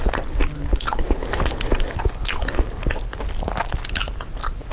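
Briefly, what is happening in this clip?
A person chewing a mouthful of sope, a thick fried masa cake with toppings, close to a clip-on microphone: a run of irregular wet clicks and crunches.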